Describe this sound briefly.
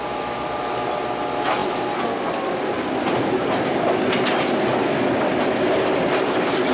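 A diesel freight train crossing a wooden trestle bridge.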